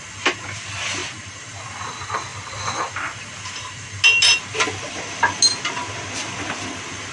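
Scattered light metallic clinks and clicks of kitchen cookware, with two sharper ringing clinks in quick succession about halfway through, over a faint steady low hum.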